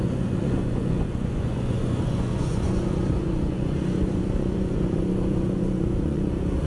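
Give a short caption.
Motorcycle on the move: its engine running steadily under wind and road noise on the microphone, the engine note shifting up and down now and then.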